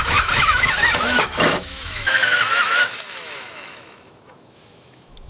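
Power drill boring through the car's steel quarter panel, the bit chattering as it cuts, then whining at a steady pitch before winding down about three seconds in.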